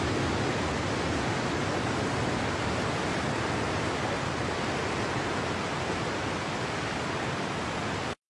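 Steady rush of ocean surf, with no distinct waves or other events, cut off abruptly near the end.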